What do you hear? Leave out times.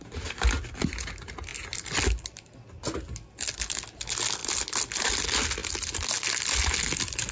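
Clear plastic wrap crinkling and tearing as a trading-card hanger box is opened and the cellophane-bagged stack of cards is pulled out, an irregular run of crackles with a few light knocks.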